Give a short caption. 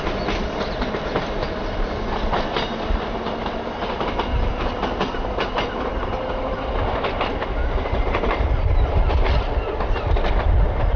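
Ex-London Underground 1938-stock Class 483 electric train pulling away.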